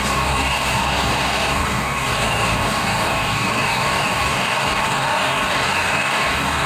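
Miniature benchtop wood lathe running steadily while a hand-held turning tool cuts the spinning wood.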